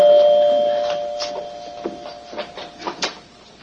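Two-note door chime ringing, its tones sounding together and fading away over about three seconds, followed by a few scattered taps.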